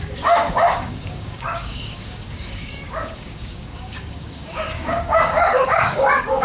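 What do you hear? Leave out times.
A dog barking off-screen.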